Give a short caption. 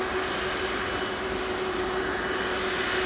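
Rolls-Royce Trent 772B turbofan of an Airbus A330-243 MRTT running at low power during engine start.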